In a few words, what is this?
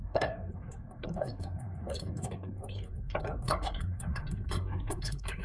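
pouring water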